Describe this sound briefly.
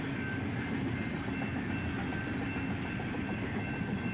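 BNSF intermodal freight train with double-stack container cars rolling past at speed: a loud, steady rumble and clatter of wheels on rail. A few faint, steady high tones run over it.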